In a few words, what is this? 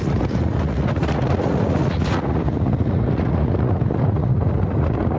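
wind noise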